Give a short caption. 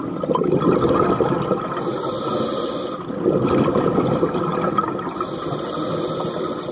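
Scuba regulator breathing heard underwater.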